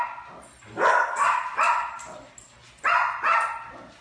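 Dogs barking, about six short, sharp barks in two bursts, eager for their dinner.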